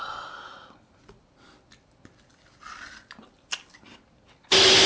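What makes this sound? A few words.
blender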